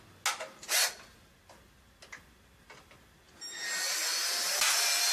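A few light clicks of handling, then a cordless drill-driver runs for about two and a half seconds, high-pitched and steady, driving a screw into the water heater's electrical junction box, with one sharp click partway through.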